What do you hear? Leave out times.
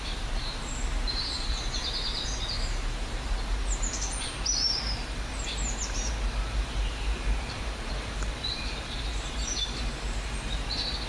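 Birds chirping: short, high calls scattered throughout, over a steady low background rumble.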